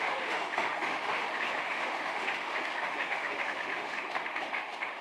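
Audience applauding: many hands clapping together, dying down toward the end.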